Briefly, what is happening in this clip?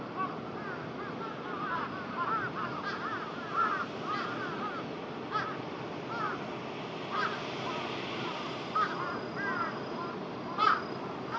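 Crows cawing, many short calls overlapping almost without pause.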